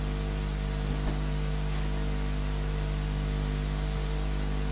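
Steady low electrical hum with a faint even hiss: background noise of the recording, with no other sound apart from a tiny tick about a second in.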